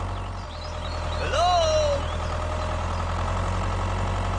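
Tractor engine idling steadily with a low, even hum. About one and a half seconds in, a short voice-like call rises and then falls.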